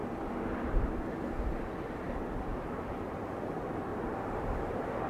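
Airbus A380's four Rolls-Royce Trent 900 jet engines at takeoff thrust as the airliner lifts off and climbs: a steady, deep jet rumble, with a brief low thump about half a second in.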